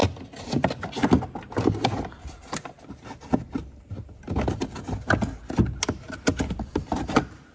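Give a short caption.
Plastic scuttle panel below the windscreen being handled and pressed into its channel and clips: an irregular run of knocks, clicks and scrapes of hard plastic trim.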